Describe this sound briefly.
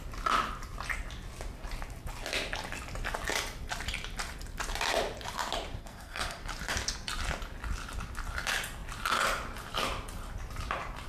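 A Doberman chewing and crunching raw chicken bones.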